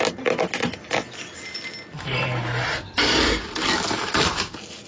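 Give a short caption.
A kitchen knife chopping bars of chocolate on a tray.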